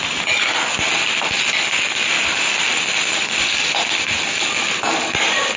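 Tempering of dried red chillies, mustard seeds, curry leaves and a fresh cumin, pepper and garlic paste sizzling in hot oil in a metal kadai, stirred with a steel ladle. A steady frying hiss runs throughout, with a few sharp clicks.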